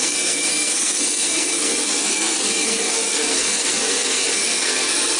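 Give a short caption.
Roborock S6 MaxV robot vacuum running, its suction fan and brushes making a steady whirr with a faint high whine, as it drives across the floor while cleaning.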